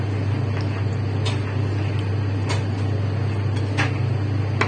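Chopsticks tapping and scraping on a ceramic plate while mixing chicken livers in oyster sauce and cornstarch: four sharp clicks, the loudest two near the end, over a steady low hum.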